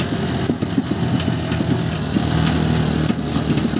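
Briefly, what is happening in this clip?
Motorcycle engine running steadily under way, with many short clicks and rattles.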